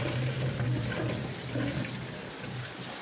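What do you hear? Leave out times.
Running water and the steady low hum of a pump motor at a water refilling station.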